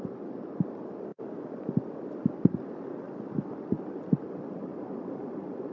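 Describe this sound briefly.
Steady rain noise on an outdoor nest-cam microphone during a thunderstorm.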